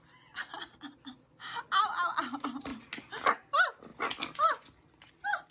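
Hyacinth macaw's beak clicking and scraping at the lid of a plastic peanut jar, mixed with several short animal calls that rise and fall in pitch.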